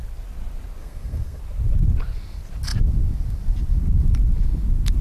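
Gusty wind buffeting the microphone: a low rumble that swells in gusts about one and a half seconds in and again for most of the second half, with a couple of faint clicks.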